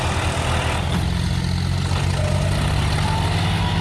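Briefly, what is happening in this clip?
Farm tractor diesel engines working a muddy field, growing steadily louder as a tractor with a front dozer blade drives up close.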